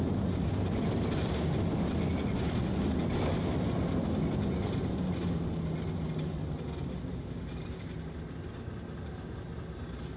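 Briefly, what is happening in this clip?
Inside a LiAZ-5292.22 city bus under way: steady hum of the diesel engine and drivetrain over road and body noise.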